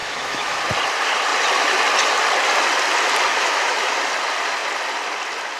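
River water flowing, a steady rushing noise that swells in over the first couple of seconds and fades toward the end.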